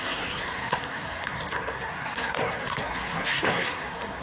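A litter of American pit bull terrier puppies mouthing and licking at a small plastic bottle: scattered small clicks and smacks, several close together in the middle, over a steady low hiss.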